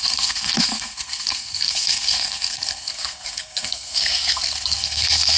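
Shallow muddy water splashing and sloshing as hands grope through it for fish, with scattered small splashes and squelches and one sharper splash about a second in.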